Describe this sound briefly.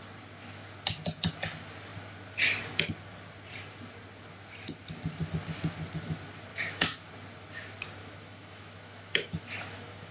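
Computer keyboard keystrokes and mouse clicks: scattered single clicks.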